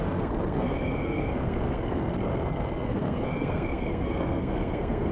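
Motorcycle riding at highway speed: wind buffeting the bike-mounted camera microphone over the road and engine noise, with a faint steady whine that wavers slightly in pitch.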